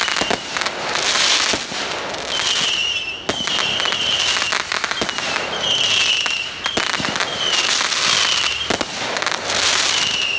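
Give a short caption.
Aerial fireworks going off.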